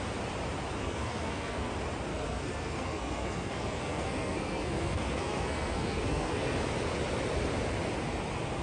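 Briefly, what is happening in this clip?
Steady, even rushing noise of the open outdoors.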